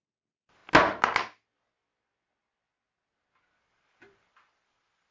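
Things being put down hard on a worn wooden table: a loud knock of a few quick strikes about a second in, then a few faint light taps later on.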